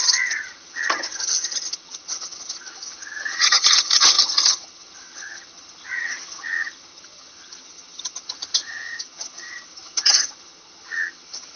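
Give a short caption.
A small spice packet being torn open and handled: scattered crinkles and clicks.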